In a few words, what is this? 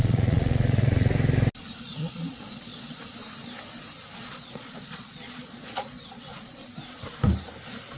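engine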